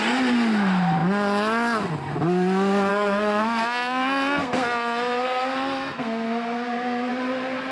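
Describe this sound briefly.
Rally cars, a Renault Clio and a Peugeot 207, taken hard through a tarmac hairpin one after another, engines revving high and dropping with each gear change and lift. Tyres squeal at times through the corner.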